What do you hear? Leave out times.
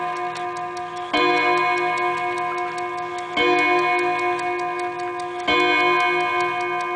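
1920 mantel clock striking on its gong rods.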